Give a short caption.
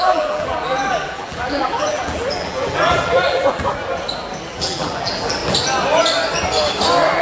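Basketball dribbling and bouncing on a hardwood gym floor during play, with many short thuds scattered throughout, over a continuous hum of spectators' voices in the hall.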